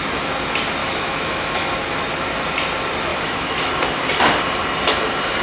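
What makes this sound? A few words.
pipe threading machine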